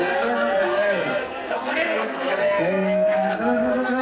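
Loud chatter: several people talking at once, their voices overlapping.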